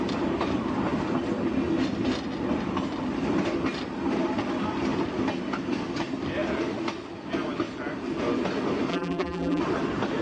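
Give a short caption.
A moving caboose heard from its open end platform: steady loud running noise of the wheels clattering on the rails, with rattling of the car.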